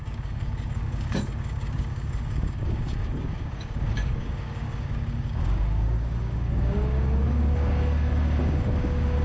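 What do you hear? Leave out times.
Galion crane's engine running.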